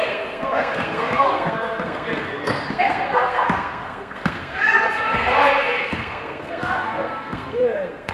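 Indistinct overlapping voices of players and spectators in a reverberant gym, with basketballs bouncing on the hardwood floor.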